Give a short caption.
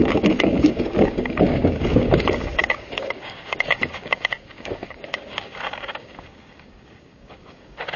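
Mountain bike riding over wooden plank boardwalks and rocky trail: tyres rumbling with many sharp knocks and the bike rattling over bumps.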